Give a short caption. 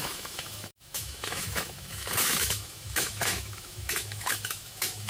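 Bush knife cutting and shaving at a wooden stick: a run of irregular sharp cuts and scrapes.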